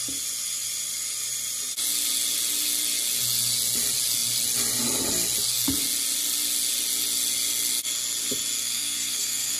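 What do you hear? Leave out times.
Drilling machine running with a steady hiss and hum, its bit boring dowel holes into MDF a few times.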